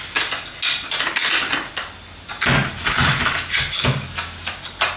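Plastic battery holder compartment of a Bang & Olufsen Beolink 7000 remote being handled and worked apart. Irregular small clicks, taps and knocks of hard plastic parts.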